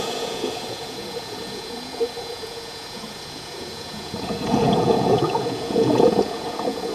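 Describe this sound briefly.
Scuba diver breathing through a regulator, heard underwater.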